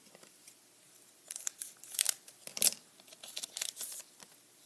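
Foil wrapper of a Black Edition baseball card pack being torn open by hand, crinkling and ripping in a run of quick bursts from about one and a half seconds in, loudest just before three seconds.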